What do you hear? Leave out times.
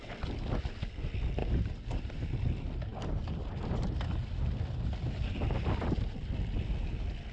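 Wind buffeting the microphone over the rumble and rattle of a mountain bike riding fast down a dirt forest trail, with frequent sharp knocks and clicks as the tyres and frame hit bumps.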